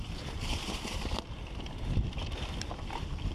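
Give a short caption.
Mountain bike descending a rough dirt trail: steady wind rush on the microphone over tyre noise, with scattered knocks and rattles from the bike as it drops over ledges and roots.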